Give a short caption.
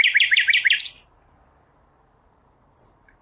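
Nightingale singing.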